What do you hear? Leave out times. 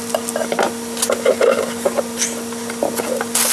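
Large vernier calipers being handled.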